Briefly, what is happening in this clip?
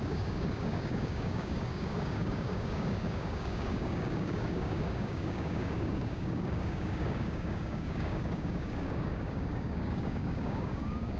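Motorcycle riding at highway speed: a steady rush of wind over the microphone with the engine running underneath.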